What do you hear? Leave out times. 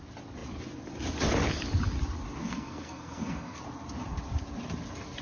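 A horse eating hay close up: irregular crunching and rustling as it chews and pulls at the hay.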